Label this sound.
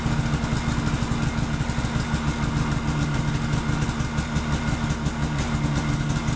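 snowmobile engine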